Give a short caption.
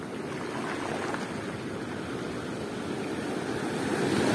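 Stormy sea surf: waves breaking and washing over a stone beach.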